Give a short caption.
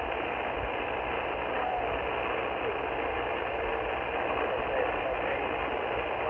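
Shortwave upper-sideband aeronautical voice traffic on 8918 kHz (MWARA Caribbean-B), heard through an Icom IC-R30 receiver.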